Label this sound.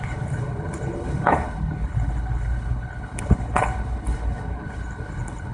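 cricket bat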